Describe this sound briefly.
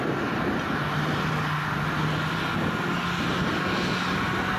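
Forage harvester and tractor diesel engines working a silage field: a steady engine drone with a low hum.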